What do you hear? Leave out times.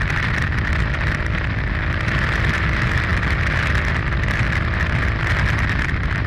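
KTM 530 EXC-R single-cylinder four-stroke motorcycle engine running steadily at cruising speed, heard from the rider's position, with wind rushing over the microphone.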